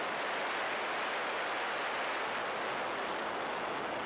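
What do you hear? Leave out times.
Ultralight aircraft engine and propeller running steadily in flight, heard from on board with wind rushing over the microphone.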